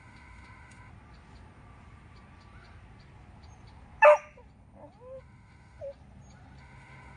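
A dog gives one short, sharp bark about four seconds in, followed by a few faint, short whines.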